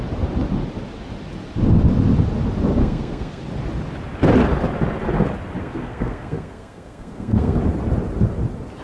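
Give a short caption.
Thunder.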